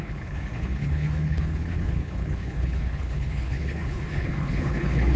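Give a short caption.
Car engine and road noise heard from inside a car's cabin while it creeps along in traffic.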